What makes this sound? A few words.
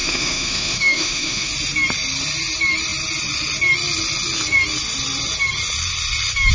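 pulsing sound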